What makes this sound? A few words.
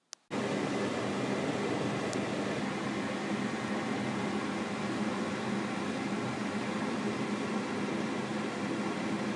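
fan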